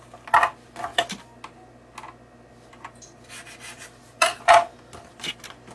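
Knife blade tapping and scraping on a hard work surface while cutting a thin rolled sheet of samosa dough in half: a few short, sharp clicks, the loudest pair about four and a half seconds in.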